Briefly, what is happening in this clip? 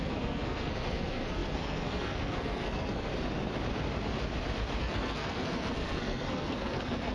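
Freight train of autorack cars rolling past close by: a steady rumble and clatter of steel wheels on the rails.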